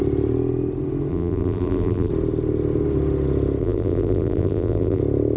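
Motorcycle engine running at a steady speed while riding, heard from the bike.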